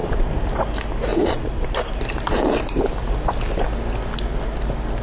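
A person slurping and chewing wide mianpi noodle sheets close to the microphone: two wet slurps about a second and a half and two and a half seconds in, with small smacking clicks of the mouth in between.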